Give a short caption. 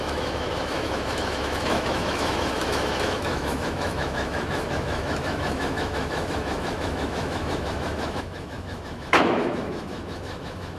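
Tracked armoured vehicle crossing a floating bridge: its engine running and its steel tracks rattling and clanking over the metal deck plates.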